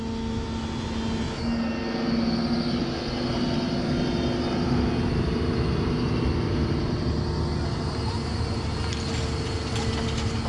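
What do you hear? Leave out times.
Doosan DX225LCA hydraulic excavator's diesel engine running under working load, a steady drone throughout.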